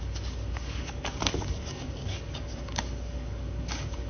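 Chrome trading cards being handled: faint slides and rustles of the cards against each other and the fingers, with a few light clicks, the sharpest about one and a half seconds in and at three seconds, over a low steady hum.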